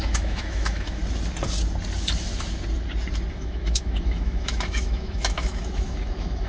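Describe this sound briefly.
Scattered light clicks and taps from eating: a wooden spoon and chopsticks knocking against small food containers, and chewing. A steady low vehicle rumble runs underneath.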